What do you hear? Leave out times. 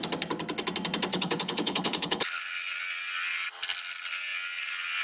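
A bowl gouge cutting the inside of a hard, dense red mallee burl spinning on a wood lathe: a continuous scraping cut with rapid chatter.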